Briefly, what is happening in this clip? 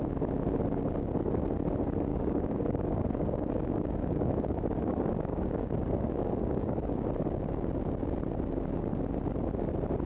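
Vehicle engine running under steady wind rush.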